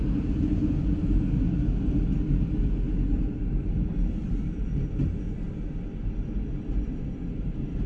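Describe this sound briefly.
A tram running along its tracks, heard from inside the passenger compartment: a steady low rumble.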